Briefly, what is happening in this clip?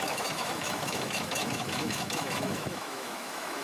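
Water rushing steadily through the open paddle of a wooden canal lock gate.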